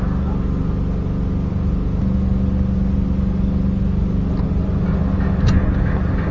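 A steady, low engine hum, with a single sharp click a little before the end.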